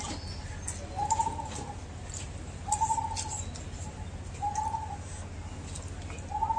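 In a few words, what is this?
bird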